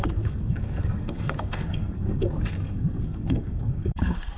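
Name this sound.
boat engine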